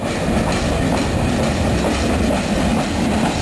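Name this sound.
freight train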